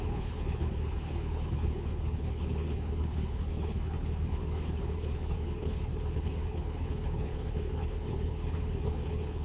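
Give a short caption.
Car engine droning steadily at cruising speed, with road noise.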